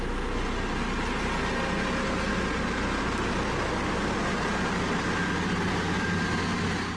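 Single-drum road roller's diesel engine running steadily, a deep even drone that cuts off near the end.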